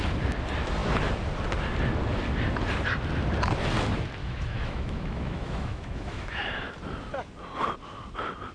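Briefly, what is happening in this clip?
Rushing wind on the microphone and skis hissing through deep powder snow during a fast downhill run. It is steady and loud for most of the run.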